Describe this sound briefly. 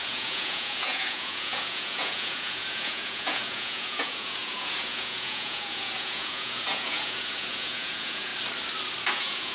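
Shrimp, fried rice and steaks sizzling steadily on a flat steel griddle top.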